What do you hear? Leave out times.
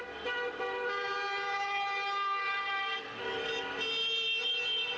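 Several car horns blowing long, steady blasts at once, celebratory honking from a passing motorcade.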